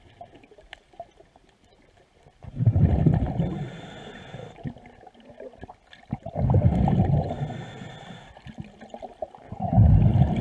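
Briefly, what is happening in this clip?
Diver breathing through a scuba regulator underwater.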